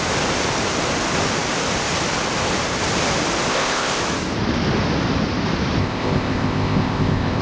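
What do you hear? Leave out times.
Steady rushing of a big whitewater rapid at high water, a dense churning noise across all pitches.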